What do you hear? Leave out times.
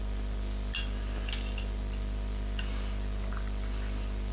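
Steady low electrical hum.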